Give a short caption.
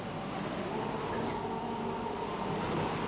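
A heavy stone tomb slab being levered open with a wooden cross: a long, continuous grinding and scraping of stone.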